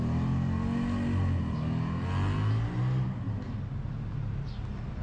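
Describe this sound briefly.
City street traffic: car and motorcycle engines running and passing steadily.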